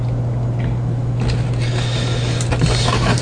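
Hands handling plastic during an unboxing: a light click about half a second in, then scratchy rustling with several sharp clicks through the middle of the clip, over a steady low hum.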